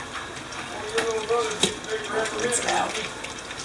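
Mostly speech: a high-pitched voice talking for about two seconds, starting about a second in, with a single sharp knock in the middle of it.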